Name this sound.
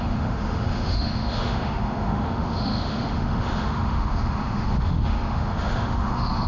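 bird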